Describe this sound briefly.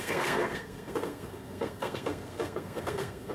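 Cardboard milk carton being handled and poured into a drinking glass.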